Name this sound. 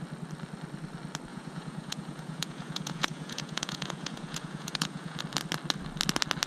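fire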